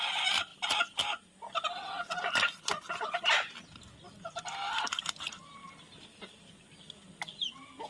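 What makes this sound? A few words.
chicken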